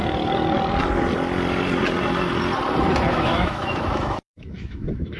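Tractor-driven wheat threshing machine running at full work, a steady dense mechanical noise with a constant engine hum under it. It cuts off abruptly near the end.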